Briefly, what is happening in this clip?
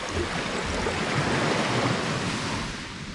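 Small waves washing up onto a sandy beach.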